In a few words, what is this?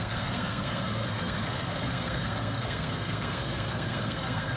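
anchor windlass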